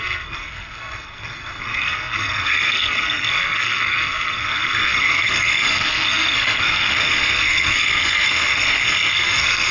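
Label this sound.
skis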